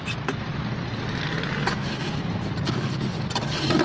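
Hands scooping and scraping wet concrete mix, with scattered short gritty clicks that come thicker in the second half. Under them runs a steady low machine hum.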